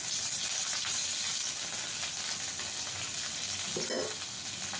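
Chopped okra frying in hot mustard oil in an aluminium kadai: a steady sizzle with scattered small crackles, and a single sharp knock about four seconds in.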